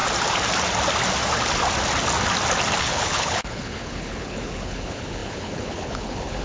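A small creek rushing and splashing over rocks at a low waterfall, a steady noise of running water. A little under three and a half seconds in it drops suddenly to a quieter, softer rush.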